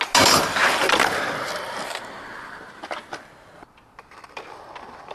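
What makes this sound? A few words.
impacts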